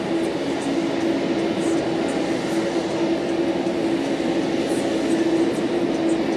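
Steady jet aircraft noise at an airport apron: an even drone carrying two steady low hum tones.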